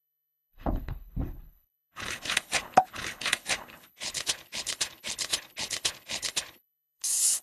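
Aluminium foil being handled on a wooden table: two dull knocks, then a long run of crinkling and creasing strokes, about three a second, as a sheet of foil is folded and pressed into a small plug. Two short rustling swishes follow, and a single sharp knock comes near the end.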